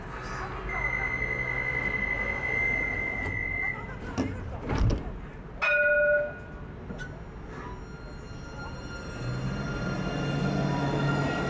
Tours, France - Anatole France station
Recording of the tramways passing by in the Anatole France station, and the Saint-Julien church ringing the hour of the day.